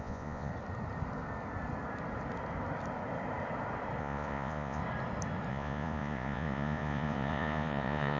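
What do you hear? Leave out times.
Airbus A340 jet airliner on low final approach, its four turbofan engines passing close.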